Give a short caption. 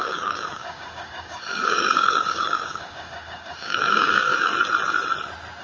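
A man making loud, rhythmic snoring sounds while awake with his mouth open: imitation snores.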